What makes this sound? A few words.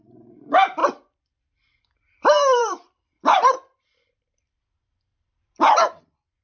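dog barking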